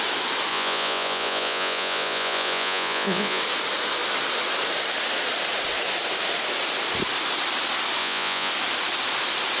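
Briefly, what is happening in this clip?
Steady rush of river water running over rocks and spilling down a small waterfall into a pool.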